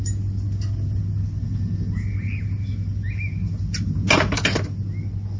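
Sharp clicks and rustling of stiff electrical wires being handled at an inverter's wiring compartment, with one click near the start and a loud cluster of clicks a little past the middle. A steady low hum runs underneath.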